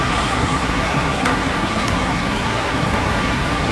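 Steady noise of a room air conditioner running, with a thin steady high tone in it. A single faint tick comes about one and a half seconds in.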